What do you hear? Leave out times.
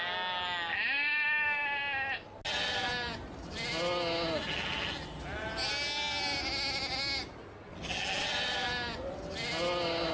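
Sheep bleating, many quavering calls one after another with hardly a pause.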